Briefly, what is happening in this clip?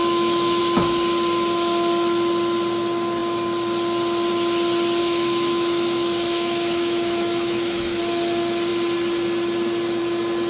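Single-disc rotary floor sander running across a bare pine floor, its dust hose drawing through a shop vacuum.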